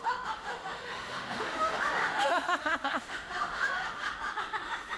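Several people laughing and chuckling at once, a light, continuous laughter.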